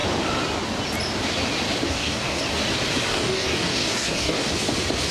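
Freight train of tank cars rolling under the bridge: a steady, continuous rumble of wheels on the rails.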